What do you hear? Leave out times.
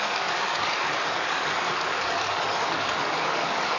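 O gauge Ace Trains Southern Railway Schools class model locomotive running on tinplate track.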